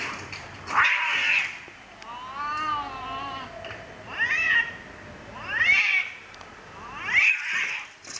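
Two domestic cats fighting, screeching and yowling. A long wavering yowl comes about one and a half seconds in, then sharp rising screeches follow roughly every one and a half seconds.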